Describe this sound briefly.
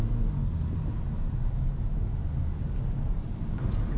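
Kia Forte GT being driven: steady engine and road rumble. The engine note rises and falls a few times as the car speeds up and changes gear.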